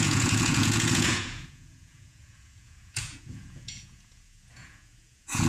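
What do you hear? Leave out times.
Pneumatic impact wrench hammering on the flange bolts of an air brake booster cylinder in two bursts.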